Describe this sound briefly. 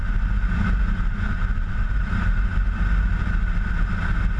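Four turboprop engines of a C-130 Hercules heard from inside the cockpit on final approach: a loud steady drone with a deep rumble and a steady propeller tone.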